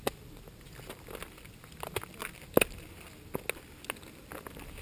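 Footsteps over rocky ground and loose stones: irregular knocks and scuffs, the loudest a little before the middle, over a low rumble of wind on the microphone.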